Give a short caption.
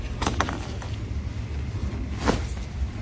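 Tent fabric being handled: a few short rasping swishes over a low steady hum.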